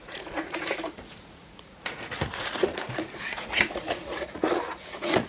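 Cardboard packaging inserts in a box being handled and lifted: rubbing, scraping and light knocks, busiest in the second half.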